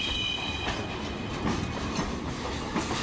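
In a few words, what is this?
train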